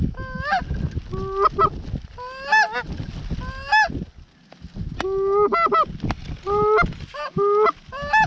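A rapid run of loud goose honks and clucks, each breaking sharply from a low note up to a higher one, about one or two a second with a short pause near the middle, over a low rumble.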